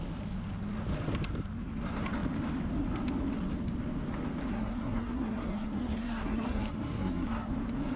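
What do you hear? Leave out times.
Motocross motorcycle engines running on a dirt track: a steady engine drone that wavers up and down in pitch, with scattered sharp ticks over it.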